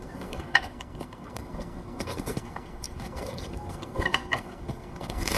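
Wooden chopsticks and a wooden spoon clicking against a ceramic bowl, with a sharp click about half a second in and two ringing clinks close together about four seconds in as the utensils are laid in the bowl. Close-up eating sounds run in between.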